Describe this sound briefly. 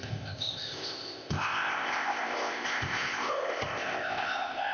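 Basketball game sounds in a gymnasium: the ball bouncing on the hardwood floor amid players' voices calling out, echoing in the large hall.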